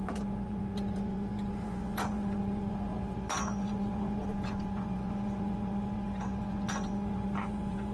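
Metal tools clinking and knocking on galvanized steel well pipe at the wellhead: a handful of short sharp clanks, the loudest about three seconds in, a couple of them ringing briefly. Under them, a steady engine hum at one pitch.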